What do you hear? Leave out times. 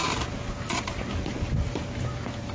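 Hinged cockpit frame of a homemade robot mech costume being swung open, giving scattered clicks and creaks.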